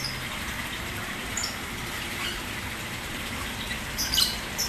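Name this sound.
birds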